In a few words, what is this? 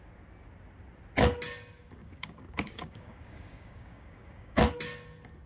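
air rifle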